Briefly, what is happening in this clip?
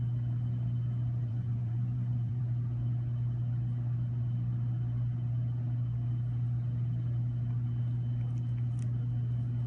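A steady low hum throughout, with faint crisp clicks now and then from a kitten chewing lettuce and carrot.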